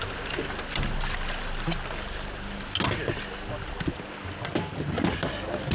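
Oars of an inflatable river raft being rowed: a handful of sharp knocks as the oars work in their mounts, over the low rush of river water.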